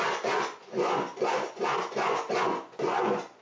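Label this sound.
paintbrush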